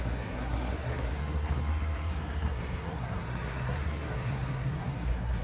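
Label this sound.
mechanical hum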